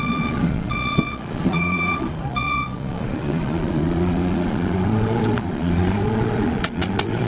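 Truck reversing alarm beeping at an even pace, about five beeps, stopping about two and a half seconds in, as the loaded truck tries to back out of a deep mud rut. An engine then revs up and down, with a few sharp clicks near the end.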